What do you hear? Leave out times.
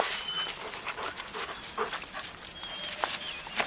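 Dogs whining faintly: several short, high-pitched whines, some gliding in pitch.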